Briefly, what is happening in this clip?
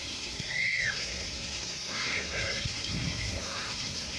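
Splash-pad water jets spraying and spattering onto wet pavement, a steady hiss, with children's short high-pitched calls and squeals now and then.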